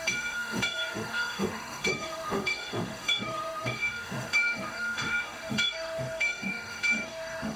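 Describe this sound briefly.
Soo Line 1003 steam locomotive, a 2-8-2 Mikado, hissing steam.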